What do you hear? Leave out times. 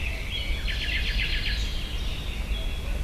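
Songbirds singing: a continuous string of chirps and rapid trills, over a low steady background rumble.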